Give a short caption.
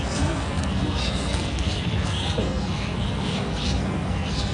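A flock of Javan mynas calling, with many short, scattered chirps over a steady low background rumble.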